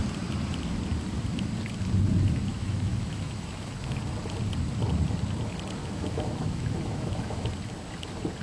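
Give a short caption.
Thunder rumbling on and off in long low rolls.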